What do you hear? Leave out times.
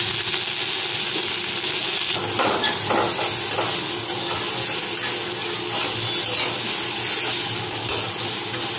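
Sliced papaya frying in oil in a metal kadai, sizzling steadily while a metal spatula stirs and scrapes it, with scattered clicks of the spatula against the pan.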